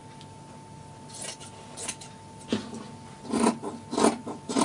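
Fabric scissors cutting through furry fabric: about six separate snips, starting a second or so in and getting louder toward the end.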